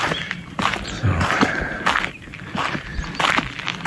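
Footsteps crunching on a gravel road at a steady walking pace, about one step every 0.7 seconds.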